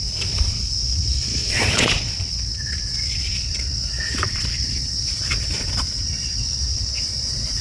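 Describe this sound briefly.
Steady high-pitched insect drone in the forest, with a few short crunches of leaf litter.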